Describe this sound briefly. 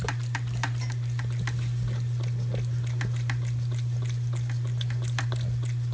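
A cat eating chunks of wet food in gravy from a can, with many quick, irregular chewing clicks, over a steady low hum.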